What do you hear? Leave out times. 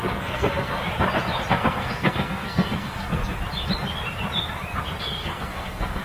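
Steam locomotive hauling a passenger train: working exhaust and the rumble of the coaches on the rails, continuous and slowly fading as the train draws away.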